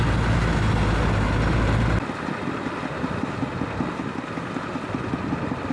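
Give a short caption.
Diesel tractor engine running steadily under load while the tractor drives a rear rotary tiller through a wet rice paddy. The engine pitch steps up and down a few times.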